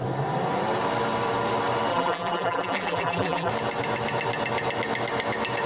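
Metal lathe starting up, its motor and four-jaw chuck spinning up with a rising whine, then running steadily. From about two and a half seconds in, a fast, even ticking joins the running sound.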